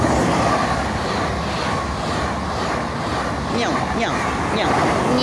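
TGV high-speed train passing close along a platform at speed: a steady rush of air and wheel noise. A person shouts with a falling pitch at the start and again near the end.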